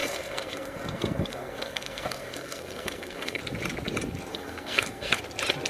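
Footsteps crunching on dry dirt and brush: a string of uneven clicks and crunches that gets busier near the end.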